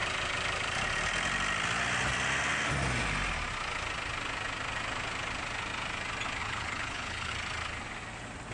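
Kubota mini excavator's diesel engine running while its hydraulic arm lifts a heavy load. About half a second in it rises in pitch and gets louder for a couple of seconds, then settles back to a steady run and eases off near the end.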